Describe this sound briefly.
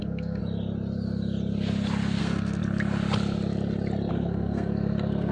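An engine running steadily with a low, even drone.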